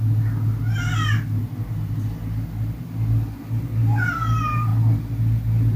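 A cat meowing twice, about three seconds apart, each call short and falling in pitch, over a steady low hum.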